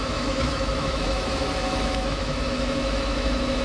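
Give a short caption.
Two Trees SK1 3D printer's stepper motors and three Z-axis lead screws moving the bed during its automatic Z-axis calibration.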